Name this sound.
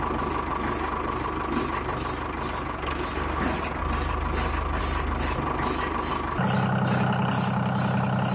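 tractor engine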